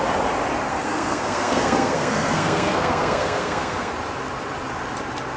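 Road traffic on a bridge: a steady wash of car engines and tyres with a low engine hum, swelling a little between about one and a half and three seconds in.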